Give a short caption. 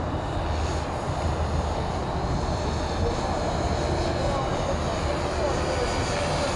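450-size electric RC helicopter flying overhead.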